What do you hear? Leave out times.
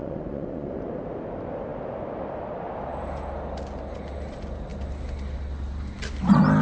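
Twin radial-engine propliner making a low pass.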